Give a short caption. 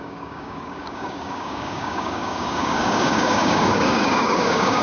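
Electric multiple-unit passenger train approaching along the platform. Its noise builds to a peak, with a whine that falls slowly in pitch.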